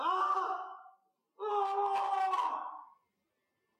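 A man wailing in distress: two long, loud cries, the second longer than the first, each held at one pitch.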